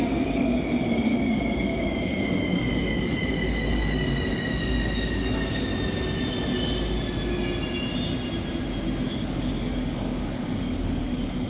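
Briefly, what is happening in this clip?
Metro train pulling into the station and braking to a stop: a loud rumble of wheels on rail.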